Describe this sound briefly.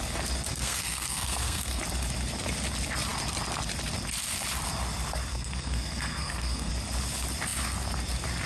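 Instant noodles, sausages and chicken cooking in a steel wok on a portable gas stove: a steady sizzle and bubble, with a silicone spatula stirring and scraping in the pan.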